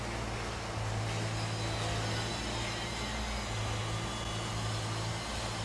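An engine running steadily: a low drone that swells and eases a few times.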